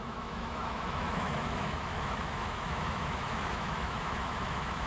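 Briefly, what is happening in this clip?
N700-series Shinkansen bullet train running through the station at speed.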